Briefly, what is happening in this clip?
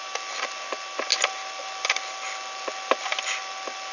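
Makeup sponge dabbing and patting white face paint onto the forehead: irregular soft taps and small clicks.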